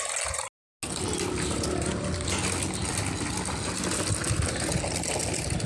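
Plastic toy vehicles being dragged in a chain over rough asphalt, their small wheels rolling with a steady scraping rattle full of little clicks. The sound cuts out briefly just before a second in.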